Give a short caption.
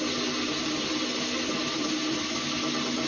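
Bandsaw running steadily, its blade cutting through a wooden board with an even hum and no break.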